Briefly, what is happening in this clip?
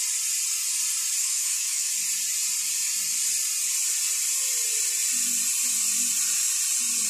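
Air-powered orbital sander running steadily with a high, hissing whir as its pad sands through red paint on a car body panel.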